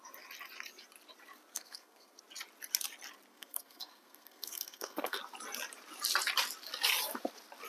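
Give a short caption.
Hands working an overgrown calathea triostar loose from its pot: faint, scattered crunching and rustling of soil, roots and leaves.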